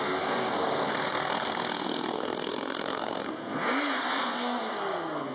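Several motorcycles riding past one after another, their engines running. About four seconds in, one bike's engine note rises and then falls away as it goes by.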